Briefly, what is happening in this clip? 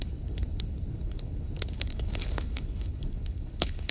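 Steady low hum under scattered small clicks and crackles of handling noise.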